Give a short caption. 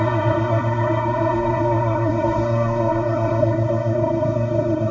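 Two bronze singing bowls, the Acama bowl with its central handle amplifier and a plain universal bowl, ringing on after being struck together with a hard mallet.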